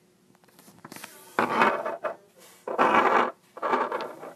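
Handling noise: several short bursts of rustling and rubbing as objects are moved about by hand.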